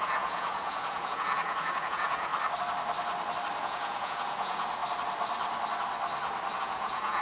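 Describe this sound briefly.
Model steam locomotive and freight cars running along the layout track.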